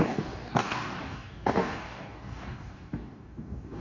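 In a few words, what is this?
fireworks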